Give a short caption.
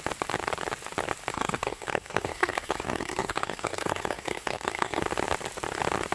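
Heavy rain falling: a dense, steady patter of many drops.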